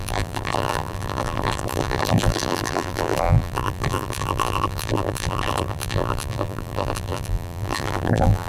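Hand reassembly of a metal instrument chassis: small metal parts and a hand tool clicking, tapping and scraping in quick irregular succession.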